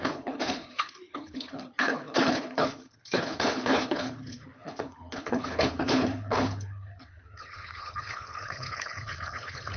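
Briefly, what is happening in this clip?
Wooden spatula stirring a watery curry in an aluminium pot, with repeated scrapes and knocks against the metal and liquid sloshing.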